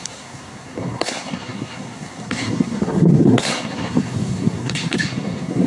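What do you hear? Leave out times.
Flaming Phoenix firework from Cosmic Fireworks' NG range going off shot after shot.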